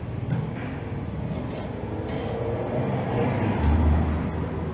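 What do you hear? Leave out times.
Steady road traffic noise.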